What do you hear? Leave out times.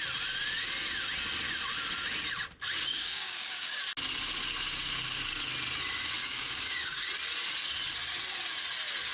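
Right-angle power drill boring through a metal exhaust pipe, the bit grinding and squealing as it cuts while the motor's pitch wavers.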